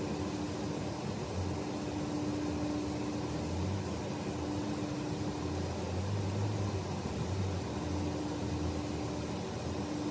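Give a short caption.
Steady mechanical hum inside a truck cab.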